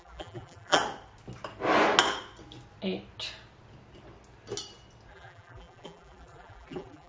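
Glass canning jars and a stainless steel bowl clinking and knocking now and then as roasted green pepper pieces are packed into the jars by hand, with a longer scraping rustle about one and a half seconds in.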